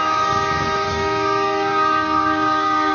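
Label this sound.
train horn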